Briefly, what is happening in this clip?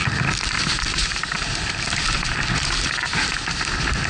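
Skis swishing and hissing through deep, soft snow on a run through trees, with many sharp clicks and knocks from the skis and poles.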